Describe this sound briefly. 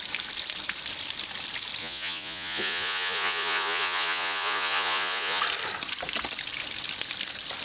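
A stream of water pours steadily from a stone spout into a metal basin of soaked grains and pulses as they are washed.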